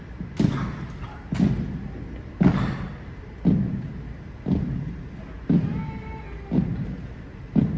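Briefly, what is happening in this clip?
A rifle drill team's unison stomps and rifle strikes on a hardwood court, echoing in a large hall.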